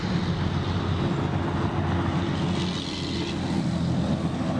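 A 2017 Kawasaki KX450F's single-cylinder four-stroke engine idling steadily.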